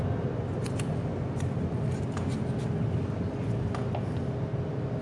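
Scattered small clicks and light rustling as enamelled copper coils are pressed by hand into the insulated slots of an electric motor stator during rewinding, over a steady low background hum.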